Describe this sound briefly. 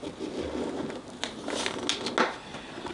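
Masking tape peeled off a shoe last and pressed flat onto paper.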